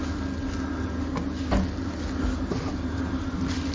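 Steady low mechanical hum, with a few faint knocks; the loudest comes just under two seconds in.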